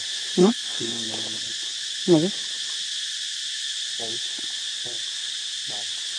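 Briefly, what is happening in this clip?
Steady high-pitched drone of insects.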